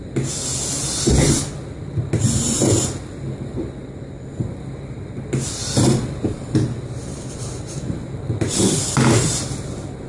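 Dynamixel servos of a five-axis robot arm whirring in four short bursts as the arm moves. There is a sharp clack about one and a half seconds in and a louder one near the end.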